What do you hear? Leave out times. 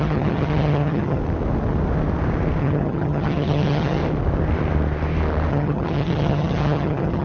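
Wind rushing over a GoPro's microphone in flight, swelling and easing, with a low wavering hum from the craft carrying the camera underneath.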